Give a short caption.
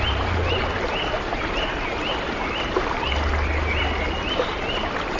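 Shallow rocky stream running and splashing over stones, a steady rush of water.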